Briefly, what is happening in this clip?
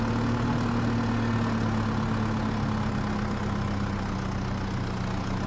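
Engine sound in separate edited stretches.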